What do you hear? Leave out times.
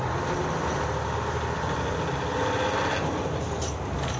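Nissan Diesel city bus running in service, heard from inside at floor level: the diesel engine's note rises and falls several times as the bus pulls away and changes speed.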